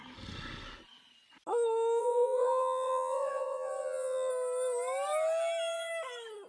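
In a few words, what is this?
wolf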